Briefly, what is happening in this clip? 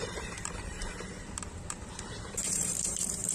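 Small toy RC tractor and trailer wheels rolling and splashing through shallow muddy water, as an irregular patter of small splashes and ticks.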